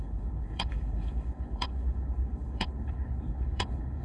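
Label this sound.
countdown timer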